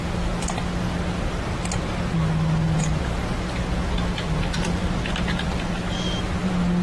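Computer keyboard keys clicking now and then in short, irregular taps, over a low steady hum.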